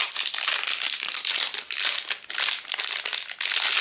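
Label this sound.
plastic packaging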